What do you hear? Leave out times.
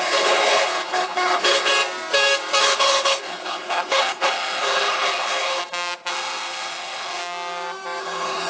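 Truck air horns sounding as trucks drive past one after another, several horns overlapping in long blasts.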